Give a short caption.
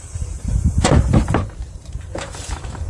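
Electric log splitter working.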